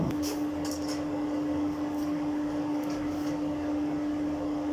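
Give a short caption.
Forge running: a steady rushing noise with a hum.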